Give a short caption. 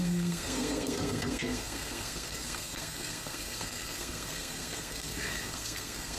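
Pestiños, strips of dough, deep-frying in hot oil in a pan: a steady fine sizzle and bubbling.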